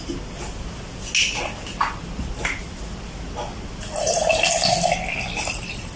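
Water poured from a plastic bottle into a glass mug, splashing loudest about three and a half seconds in, after a few faint clicks.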